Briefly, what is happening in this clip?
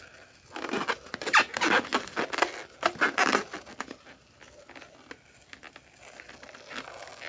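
A balloon filled with foam, its neck snipped open with scissors, being squeezed out over slime: short crackling, squishing bursts in the first part.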